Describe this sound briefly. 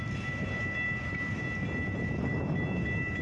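Freight train cars rolling steadily past, with the low rumble and clatter of steel wheels on the rails. A steady high-pitched tone runs over it.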